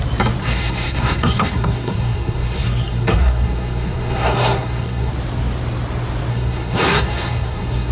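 A metal spatula scraping across a grill grate and a wooden cutting board in several short strokes as blocks of grilled cheese are lifted off and slid onto the board, over a low steady hum.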